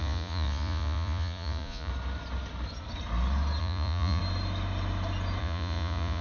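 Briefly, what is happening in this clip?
Komatsu D53A crawler bulldozer's diesel engine running hard as it works dirt, a loud deep drone.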